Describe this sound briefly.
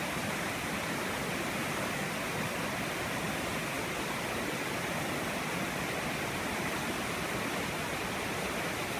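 Small rocky rainforest stream rushing and splashing over boulders: a steady, unbroken hiss of running water.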